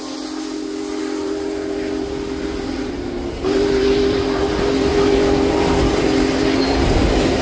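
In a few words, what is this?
steam whistle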